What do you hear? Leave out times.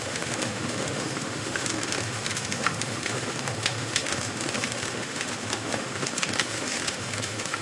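Bonfire burning, crackling over a steady hiss with frequent small pops and snaps.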